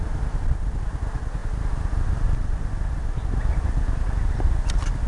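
Wind buffeting the microphone: a loud, gusty low rumble that rises and falls.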